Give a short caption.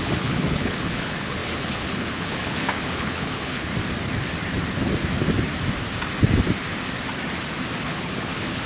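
Heavy typhoon rain pouring steadily onto a wet paved street, a constant hiss of drops hitting the asphalt.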